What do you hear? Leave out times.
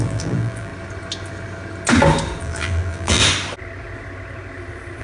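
Benchtop CNC mill (a converted Grizzly G0704) cutting an aluminium part under flood coolant.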